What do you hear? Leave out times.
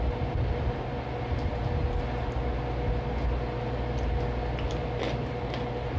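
Steady mechanical hum with a low rumble and a couple of steady tones, joined by a few brief knocks and light clicks.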